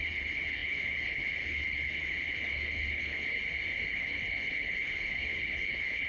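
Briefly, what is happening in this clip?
Night insects chirring in a steady, high-pitched chorus that never breaks.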